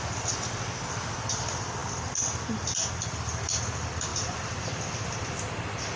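A steady low hum with a handful of light, sharp clicks scattered through it, the loudest about two and two and a half seconds in.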